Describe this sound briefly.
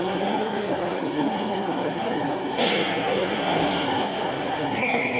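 Indoor ice hockey rink during play: a steady wash of skates cutting the ice and arena noise.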